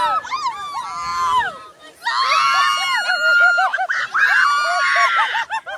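Several riders on a water raft ride screaming and laughing together, high and overlapping, in two bouts with a short lull about one and a half seconds in.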